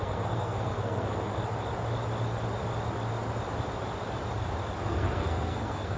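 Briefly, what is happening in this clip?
Outdoor ambience: a steady low engine-like hum under a rapid, evenly pulsing high trill and a steady high whine, typical of late-summer insects calling.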